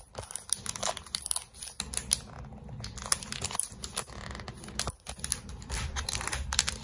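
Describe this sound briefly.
Clear plastic bags around bundles of banknotes crinkling and rustling as they are handled and turned over, in irregular crackles that come and go.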